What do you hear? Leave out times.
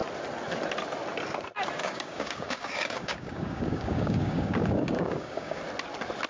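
Skateboard wheels rolling over concrete, a steady rough rumble with scattered clacks and knocks from the board.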